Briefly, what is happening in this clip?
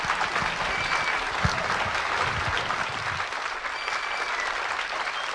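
Live audience applauding.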